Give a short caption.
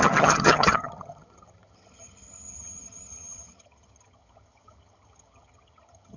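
Scuba regulator exhaust bubbles heard underwater.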